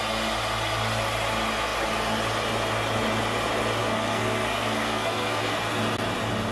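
Helicopter cabin noise in flight: a steady drone of engine and rotors with a constant low hum.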